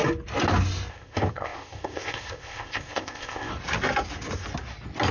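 Irregular knocks, clicks and scrapes of engine-bay parts being handled as intake parts are wiggled loose from a Honda CR-V engine.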